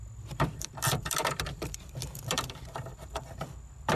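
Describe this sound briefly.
A wrench ratcheting in quick runs of metallic clicks as the power antenna motor's mounting bolts are backed out.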